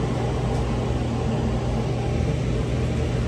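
Steady low background hum, with a short high beep right at the start.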